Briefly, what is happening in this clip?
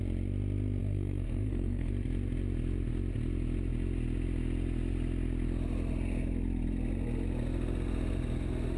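Suzuki GSX-R1000 inline-four engine running at low revs on a rough gravel track, its pitch rising and falling with the throttle.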